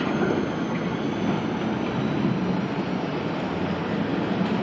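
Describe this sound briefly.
Škoda 19T low-floor tram crossing a junction: steel wheels clacking over the rail joints and squealing on the track.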